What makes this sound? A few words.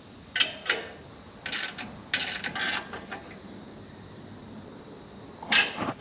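wrench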